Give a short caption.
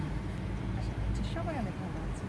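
Steady low rumble of a car's engine and road noise heard inside the cabin, with faint voices over it.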